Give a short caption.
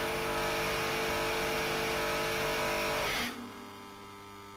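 Cut-open hermetic refrigerant compressor running with its oil drained.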